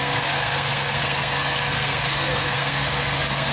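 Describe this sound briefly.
Farm tractor engine running hard at a steady speed while pulling a weight-transfer sled: an even, unbroken drone that does not change in pitch or loudness.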